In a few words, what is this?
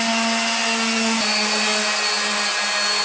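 orbital sander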